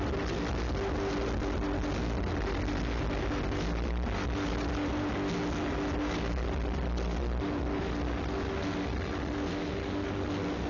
Gijon. LEV09
2009/5/3. 6:03 a.m. Laboral university. Leaving the concert of Byetone. From the intense noise to the silence of the night... and going to sleep after a strenuous weekend.
Gijón, Asturias, Spain